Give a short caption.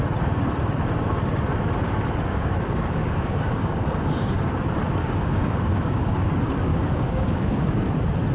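Steady road-traffic noise heard from a moving vehicle in city traffic: a constant low rumble of engines and tyres, with no horn or sharp sound standing out.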